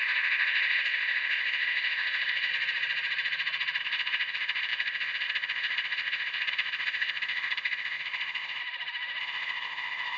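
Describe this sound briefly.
Blade Nano S3 micro RC helicopter hovering: a steady high whine from its electric motor and spinning rotors.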